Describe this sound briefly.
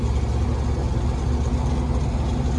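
Loaded heavy truck cruising on the highway, heard from inside the cab: its diesel engine makes a steady low drone with a constant hum, under even road and wind noise.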